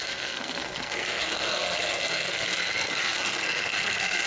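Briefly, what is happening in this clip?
Fleischmann HO-scale model electric train running on its track.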